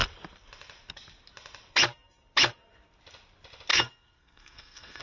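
Airsoft gun firing three single shots: two about one and a half seconds in, just over half a second apart, and a third more than a second later, each a short sharp crack.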